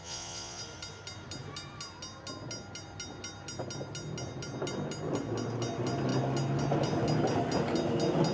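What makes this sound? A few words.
streetcar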